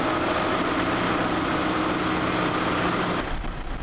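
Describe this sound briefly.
Farm tractor's engine running steadily while towing a wagon, its pitch shifting slightly a couple of times.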